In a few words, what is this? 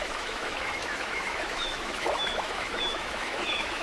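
stream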